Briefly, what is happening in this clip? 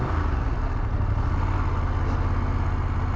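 Motorcycle engine, the parallel twin of a BMW F 850 GS, running steadily while riding on pavement, mixed with wind and road noise.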